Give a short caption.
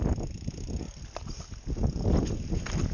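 Mountain bike riding over a rocky gravel trail: tyres crunching over loose stones and the bike rattling in quick, irregular clicks over a heavy low rumble.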